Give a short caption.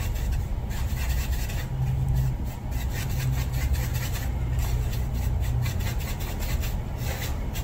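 A paintbrush mixing and scrubbing paint on a plastic paint tray: faint, scattered rubbing and scratching, over a low steady hum.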